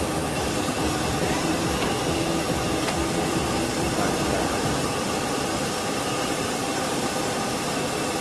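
Egg noodles deep-frying in a wok of hot oil: a steady sizzling hiss as the noodles are fried until crisp, with one light click about three seconds in.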